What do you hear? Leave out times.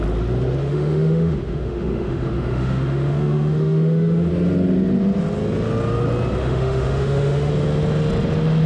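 Honda sport motorcycle engine heard from an onboard camera.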